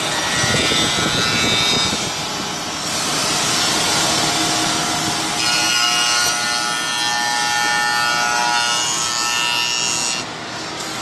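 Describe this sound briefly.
Waylong CNC tenoning machine running, its motor-driven cutters shaping tenons on the ends of wooden parts: continuous rasping cutting noise with a whine that shifts in pitch.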